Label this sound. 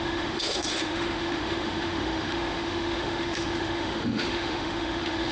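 eating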